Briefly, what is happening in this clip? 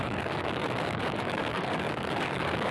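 Moped-class scooter riding at steady speed, its engine and CVT drive (fitted with a larger performance front variator and 8 g rollers) buried under loud, constant wind rushing over the handheld phone microphone.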